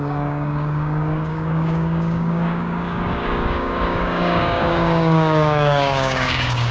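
Propeller aerobatic plane's piston engine running hard overhead. Near the end its pitch drops and a rush of propeller noise swells and fades as it passes by.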